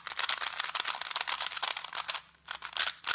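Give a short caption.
Armadillo Cube twisty puzzle, a thin-plastic Rubik's Cube-style puzzle with a basic mechanism, being turned rapidly by hand: continuous clicking and clacking of its plastic pieces as the layers rotate, in quick flurries with short pauses.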